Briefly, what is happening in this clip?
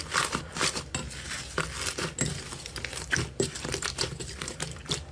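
Slime being squeezed and pressed by hand: a rapid, irregular crackle of small pops and clicks from green slime packed with foam beads.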